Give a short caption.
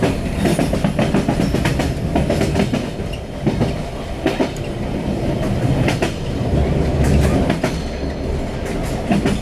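Siemens Desiro diesel multiple unit heard from inside the passenger cabin at running speed: a steady rumble from the bogies, with the wheels clacking irregularly over rail joints.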